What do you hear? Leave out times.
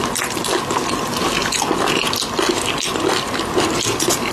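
Raw soy-sauce-marinated shrimp being pulled apart and peeled by plastic-gloved hands: many small, sharp crackles and clicks of shell and flesh separating.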